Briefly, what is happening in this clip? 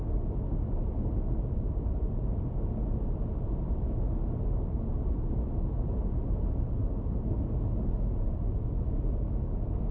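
Steady rumble of a car driving at highway speed, a low, even road noise from tyres on pavement that holds level throughout.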